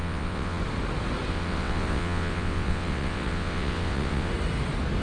Sec., Heping E. Rd., Da’an Dist., Taipei City - Traffic Sound
Traffic Sound, Heavy traffic